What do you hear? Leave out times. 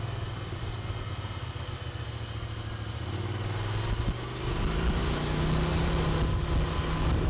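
Off-road side-by-side's engine running while driving on a dirt road, with a steady engine note.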